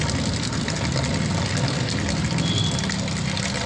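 A thin stream of water running out of a pipe and splashing into a brick pit, over a steady low hum.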